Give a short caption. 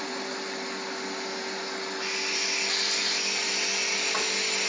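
Panasonic MC-E47 upright vacuum cleaner's 700 W motor running steadily, with loud hissing rushes of air as the hose and its nozzle suck at the carpet.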